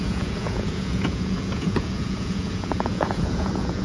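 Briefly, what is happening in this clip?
Steady hum and rush of a Boeing 737-700's cabin air system.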